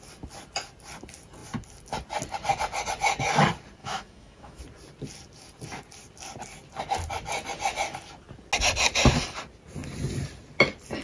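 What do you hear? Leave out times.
Repeated rubbing strokes on a hard surface.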